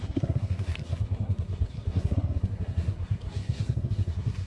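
A small motorcycle-type engine running steadily with a low, pulsing rumble. A few knocks and scrapes of a blade chopping into hard dirt come through it.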